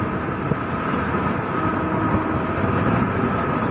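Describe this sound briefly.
Locomotive horn sounding long and steady as the express runs through a station without stopping.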